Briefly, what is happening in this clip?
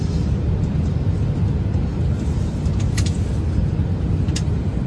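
Steady low rumble of airliner cabin noise inside an Airbus A350 descending toward landing, with a few faint clicks.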